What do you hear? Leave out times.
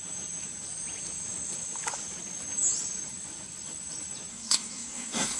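Forest insects keep up a steady, high-pitched two-note drone. Over it come irregular rustles, snaps and knocks of someone pushing on foot through swampy undergrowth and leaf litter, with the loudest knocks a few times in short clusters.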